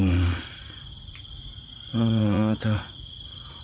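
A steady, high-pitched chorus of insects trilling without a break.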